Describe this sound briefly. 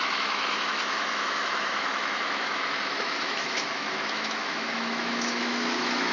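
Heavy road-work vehicles' diesel engines idling steadily, a backhoe and a dump truck close by.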